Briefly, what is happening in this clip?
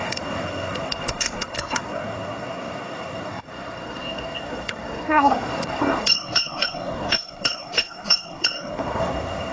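Hammer blows on steel as a steel pin is driven into the front axle steering knuckle bore of a Komatsu GD755 grader. A few light taps come first.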